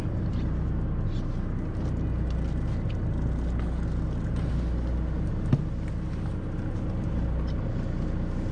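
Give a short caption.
Fishing charter boat's engine idling, a steady low drone.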